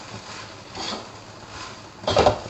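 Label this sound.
spatula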